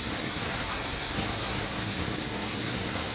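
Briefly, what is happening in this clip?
Rain falling steadily on roofs during a thunderstorm, slowly easing in loudness.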